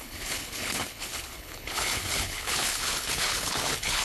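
Footsteps crunching and rustling through dry leaves and brush, a run of irregular crackles with a sharper crack about a second in.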